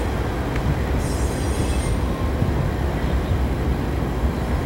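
Two GE Dash 9 (C44-9W) diesel-electric locomotives passing close by at the head of a freight train, a steady low rumble of their 16-cylinder diesels and the running gear.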